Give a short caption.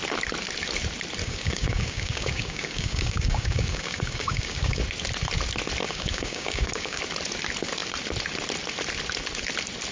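Rain falling, with dense, irregular raindrops ticking sharply on a surface over a steady hiss.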